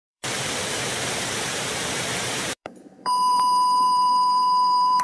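A sudden burst of TV static hiss lasting about two seconds and cutting off sharply, followed a moment later by a steady test-card bleep, a single 1 kHz tone held for about two seconds: the 'technical difficulties' colour-bars signal.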